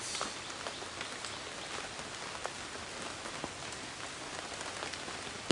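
Steady rain hiss with many small scattered drop ticks, and one sharper click near the end.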